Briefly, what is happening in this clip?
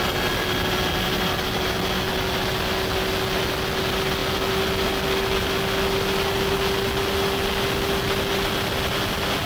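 Motorcycle engine accelerating hard through the gears.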